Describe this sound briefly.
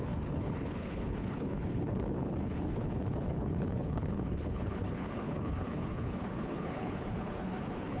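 Waterfall rushing: the falling water of Niagara Falls gives a loud, steady, unbroken rumble with no rhythm.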